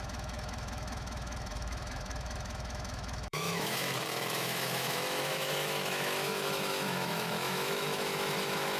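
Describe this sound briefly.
A 1929 Henderson Excelsior Streamline's inline four-cylinder engine idling steadily.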